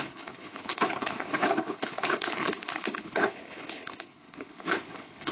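Screwdriver turning a tight screw in a model car's display base plate: scattered small clicks and scrapes of the tip in the screw head, with light handling of the plastic base.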